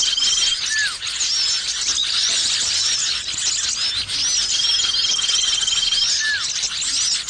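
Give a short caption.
Bird-lure recording of many small songbirds calling together in a dense, busy chorus of chirps and twitters.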